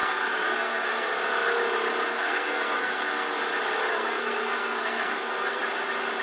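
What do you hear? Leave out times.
Wood lathe running at a steady hum while a small gouge takes light cuts on the thin tip of a spinning spindle piece.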